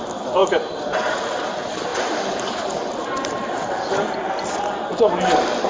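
Brief indistinct voices, one short burst about half a second in and another near the end, over a constant rustling, handling noise with small clicks.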